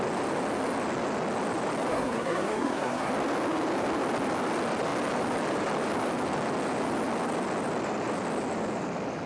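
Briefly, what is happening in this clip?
Subaru WRX at speed on a race circuit.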